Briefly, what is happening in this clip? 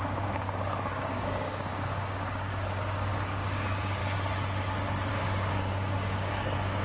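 Steady engine noise with a low, even hum, from a helicopter crane working over a construction site together with nearby road traffic and machinery.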